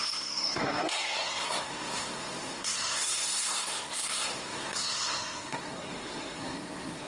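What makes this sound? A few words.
hammer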